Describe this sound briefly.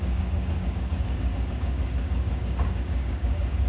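A steady low rumble with a few short, sharp metal clicks and taps as a brake caliper is handled.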